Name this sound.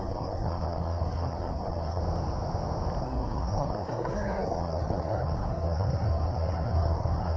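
crickets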